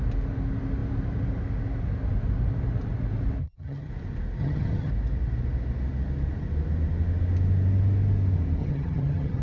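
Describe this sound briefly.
Car driving on a highway, heard from inside: a steady low rumble of tyre and engine noise, broken by three very short gaps.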